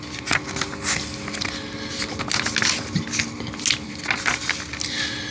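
Glossy magazine pages being turned and handled: scattered soft paper crackles and rustles over a faint steady hum.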